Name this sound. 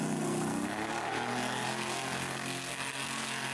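truck engine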